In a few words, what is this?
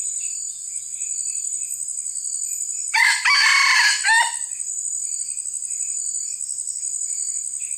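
rooster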